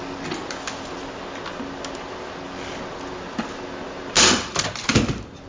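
Manual staple gun firing a staple through wire fencing into the cage's frame: one loud snap about four and a half seconds in, followed by a few quick lighter clicks, with faint clicks of the wire mesh being handled earlier.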